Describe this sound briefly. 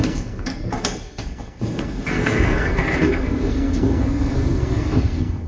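Passenger lift's automatic sliding car doors closing.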